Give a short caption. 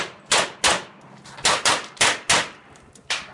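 Rapid pistol fire: strings of shots, mostly in quick pairs.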